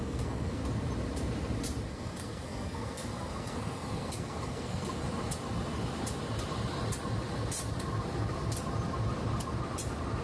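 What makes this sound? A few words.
locomotive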